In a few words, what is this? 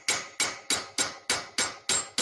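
hammer and chisel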